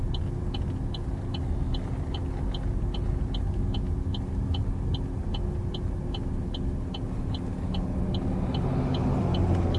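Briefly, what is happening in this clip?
Opel Grandland GSe cabin noise on the move: a steady low rumble of the car driving.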